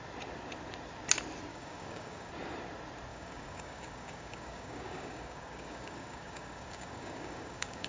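Haircutting shears snipping through wet hair, with quiet comb strokes between cuts. There is one sharp metallic click of the blades about a second in.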